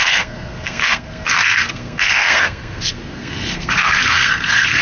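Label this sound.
trowel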